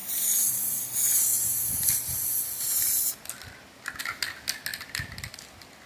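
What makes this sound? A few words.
spray can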